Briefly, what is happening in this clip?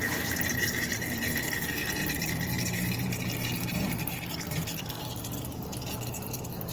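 Used engine oil draining from the sump drain hole of a Yuki YK 200 ATV engine in an oil change, trickling and dripping into a glass jar.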